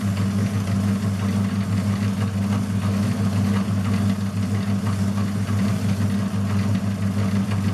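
Metal lathe running at steady speed with an even motor hum, while a strip is held against the spinning steel shaft to polish it.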